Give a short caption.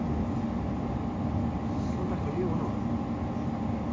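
Interior running noise of a Class 345 electric train at speed: a steady rumble of wheels on rail under a steady electric hum, with occasional light clicks and one sharper knock late on.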